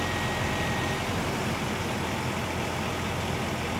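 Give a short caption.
Diesel engine of a 2007 Peterbilt 378 crane truck running steadily, driving the crane's hydraulics while the boom retracts and lowers.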